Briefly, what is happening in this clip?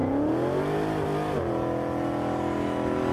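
Dodge Challenger SRT Demon's supercharged 6.2-litre V8 revving hard during a burnout, rear tyres spinning in smoke.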